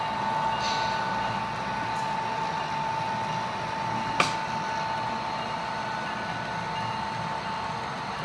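HO scale model train running on the layout, with a steady high-pitched whine and one sharp click about halfway through.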